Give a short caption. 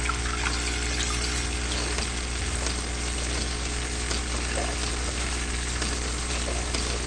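KollerCraft TOM Mr. Cleaner battery-operated gravel siphon running submerged in an aquarium: a steady hum with a fizzing, trickling rush of water drawn through it.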